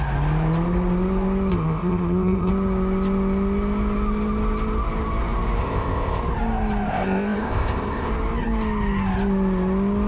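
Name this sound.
car engine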